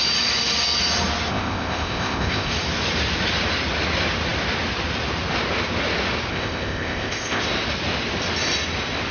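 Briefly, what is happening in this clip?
Freight train's cars rolling past on the rails: a steady loud rumble.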